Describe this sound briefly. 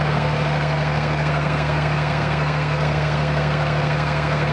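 John Deere 310B backhoe's four-cylinder diesel engine running at low speed, its note shifting slightly a few times as the machine is driven slowly.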